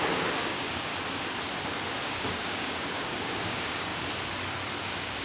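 Pouring thunderstorm rain, a steady even hiss.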